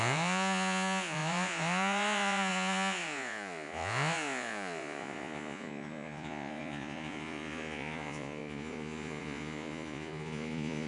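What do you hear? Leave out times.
Chainsaw cutting into the trunk of a lodgepole pine.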